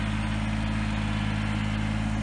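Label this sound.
tractor engine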